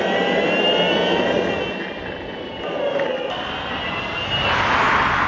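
Electric skateboard rolling over asphalt: the motor's whine slowly drops in pitch over the wheels' rumble, with wind on the microphone. A brighter hiss rises near the end.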